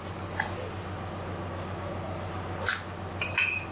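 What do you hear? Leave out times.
Wooden rolling pin rolling out paratha dough on a hard countertop: irregular light clicks and taps as the pin and its handles meet the counter.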